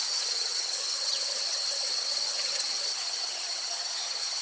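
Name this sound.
insects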